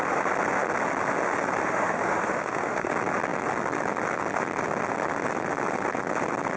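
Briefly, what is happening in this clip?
Steady drone of a helicopter's engine and rotors, an even rushing noise that holds at one level throughout.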